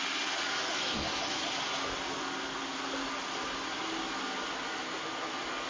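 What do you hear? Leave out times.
iRobot Roomba S9+ robot vacuum running on its way back to its dock, a steady motor whir with a low hum that grows gradually quieter.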